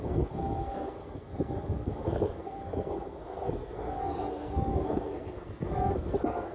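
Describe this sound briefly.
Wind buffeting the microphone in uneven gusts, with faint short tones coming and going above the rumble.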